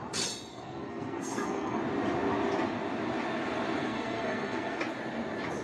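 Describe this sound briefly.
Tamil Nadu Express passenger train running on the line, a steady rumble of wheels on rail.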